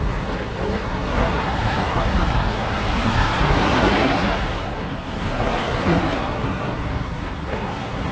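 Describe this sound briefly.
Ocean waves breaking and washing up on a beach.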